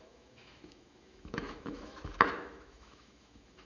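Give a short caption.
Kitchen knife slicing raw peeled potatoes on a bamboo cutting board.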